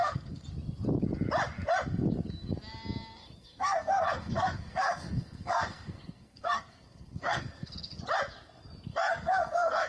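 Farm animals calling over and over: short, sharp calls, about one or two a second and some in quick pairs, with a brief buzzy, pulsing call about three seconds in.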